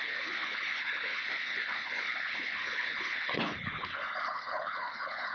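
Mountain creek running steadily, a constant rushing hiss. A single sharp click about three and a half seconds in, after which the rushing goes on a little quieter.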